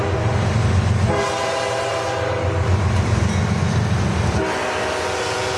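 CSX freight train's diesel locomotives passing close by with engines rumbling, the lead locomotive's air horn sounding in long blasts with a break of about a second near the start.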